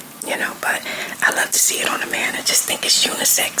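A woman whispering close to the microphone, with hissy sibilants, in soft ASMR-style speech.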